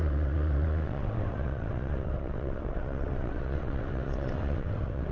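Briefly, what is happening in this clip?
Motorcycle engine running under way on the road, its note shifting a couple of times.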